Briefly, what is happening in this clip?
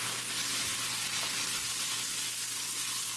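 Pork belly, spare ribs, tomatoes and onions sizzling in hot oil in an enamelled cast-iron pot, stirred with a wooden spoon. A steady hiss runs throughout, with a few soft knocks of the spoon.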